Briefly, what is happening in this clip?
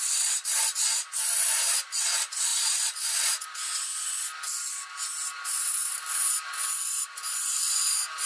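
Turning tool scraping and cutting a wood blank spinning on a lathe.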